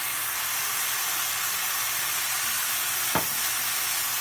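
Udon noodles with cabbage, bacon and shrimp sizzling steadily in a hot pan, with light soy sauce just drizzled over them. There is one sharp knock a little after three seconds.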